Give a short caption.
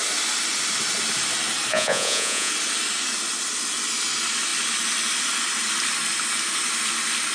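Bathroom-sink faucet running at full flow, a steady hiss of water pouring into the basin and splashing into a small metal cup under the spout.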